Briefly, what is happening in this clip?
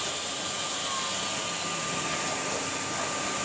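Edgebanding machine's corner-rounding units running with their dust extraction: a steady machine hum and rush of air, broken by short bursts of high hiss that start and stop sharply.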